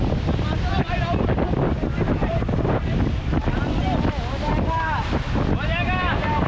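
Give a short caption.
Loud, steady rush of wind buffeting the camera microphone and river water churning around an inflatable raft being paddled through whitewater. A few voices shout now and then over it.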